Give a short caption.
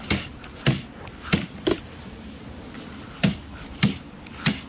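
Pooper-scooper rake and pan knocking together over a bag-lined bucket: about nine sharp knocks at uneven intervals as the collected dog droppings are shaken off into the bag.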